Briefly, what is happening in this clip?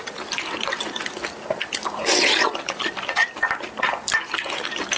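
Mouth sounds of eating noodles: wet chewing and lip smacks.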